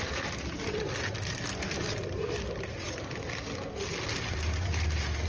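Plastic bag crinkling and rustling over a hand as it works in around a washing machine's drive belt and pulley, with faint scattered handling clicks. A low hum comes in about four and a half seconds in.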